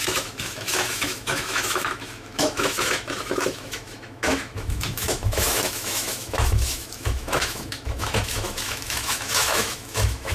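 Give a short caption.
Foil-wrapped packs of Topps Chrome baseball cards being handled and opened by hand: irregular crinkling of wrappers, with clicks and taps of cards and cardboard.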